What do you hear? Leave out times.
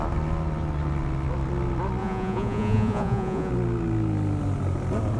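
BMW R1200 GS Adventure's boxer-twin engine under way with wind noise, its pitch falling and rising several times as the throttle is rolled off and opened again.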